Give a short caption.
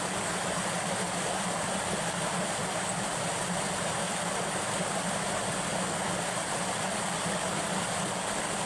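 Water pouring over a small concrete dam outlet and sheeting across its apron: a steady, even rush with no breaks.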